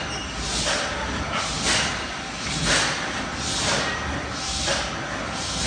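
Disco turntable amusement ride running empty, its rotating cabin giving a low rumble with a whooshing hiss that swells about once a second.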